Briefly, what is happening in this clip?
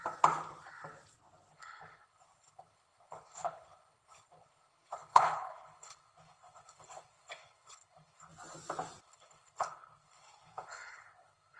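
Hands mixing and kneading mashed boiled potato with spices and cornstarch in a glass bowl.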